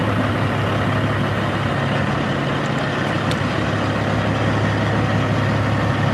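Diesel engine of a semi tractor running at low, steady revs, a constant low hum.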